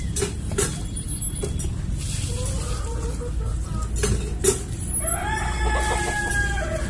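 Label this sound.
rooster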